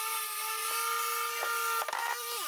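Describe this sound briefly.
Dual-action (random orbital) sander running on an MDF panel face, its whine wavering slightly as it is pressed and moved over the board.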